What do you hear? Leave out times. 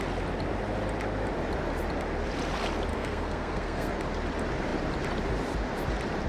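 Fast-flowing river rushing steadily, with wind rumbling on the microphone.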